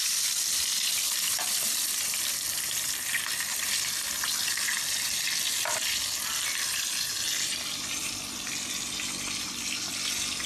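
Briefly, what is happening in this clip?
Pork frying in bubbling fat in an electric skillet, a steady sizzle with the occasional click of a spatula against the pan as the pieces are turned.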